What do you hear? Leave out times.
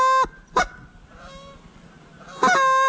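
Duck call blown in a long run of loud, short mallard-hen-style quacks.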